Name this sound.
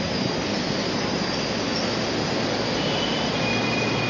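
traffic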